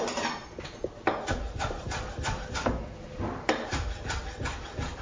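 Chef's knife dicing fresh cilantro on a wooden cutting board: uneven runs of knife strikes against the wood, about two to three a second.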